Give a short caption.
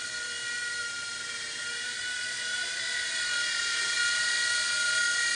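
WLtoy V911 micro RC helicopter's small electric motors whining steadily in flight, high-pitched. The pitch dips briefly now and then.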